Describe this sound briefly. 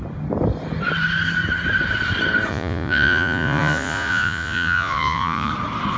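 Nissan Skyline R34 drift car's engine revving up and down through a drift, with tyre screech and skidding.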